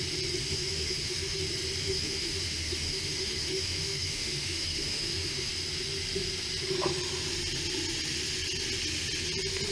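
Hot water from a shower running steadily onto the shower floor and down the drain, a constant splashing hiss with a steady low hum beneath it. A few faint ticks come near the end.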